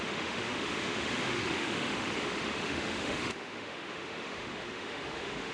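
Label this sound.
ocean waves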